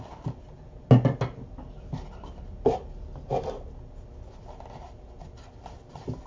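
Trading cards and a box handled on a table: a cluster of knocks about a second in, then single taps, with soft handling noise between.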